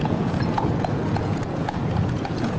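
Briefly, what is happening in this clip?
A carriage horse's hooves clip-clopping on a paved street, with voices in the background.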